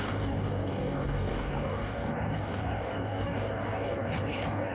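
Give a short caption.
Concrete mixer truck's diesel engine idling with a steady low hum.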